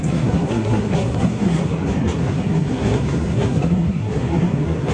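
Tatra T3E tram running along the track: a steady low rumble of wheels and running gear, with faint rattles and clicks.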